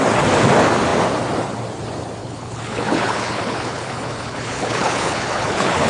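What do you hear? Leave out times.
Sea surf breaking on a sandy beach.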